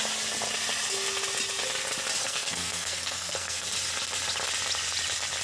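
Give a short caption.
Curry leaves, mustard seeds and other whole spices sizzling in hot mustard oil in a kadai, a steady hiss dotted with many sharp crackling pops.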